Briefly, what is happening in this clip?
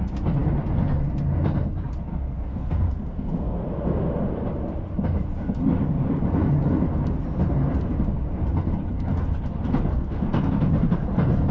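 Passenger train running, heard from inside the carriage: a steady low rumble of wheels on rails with constant fine rattling and clicking.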